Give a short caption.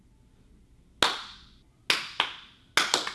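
A slow clap from three people.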